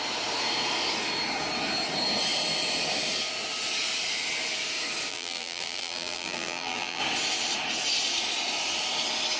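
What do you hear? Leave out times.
Deerma handheld vacuum cleaner running steadily, its motor's faint high whine over the rush of sucked air as the narrow nozzle is worked along a sliding-door track.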